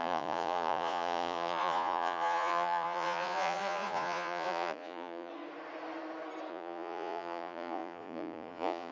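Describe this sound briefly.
Rally car engine at full throttle, its pitch climbing again and again and dropping away between, as it shifts up, lifts and accelerates through the stage. The sound cuts off suddenly a few times.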